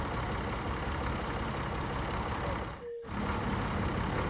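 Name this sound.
tractor engine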